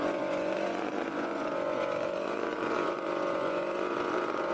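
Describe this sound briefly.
A 1941 Fichtel & Sachs 1.5 hp two-stroke stationary engine being started. A few short rattles come first.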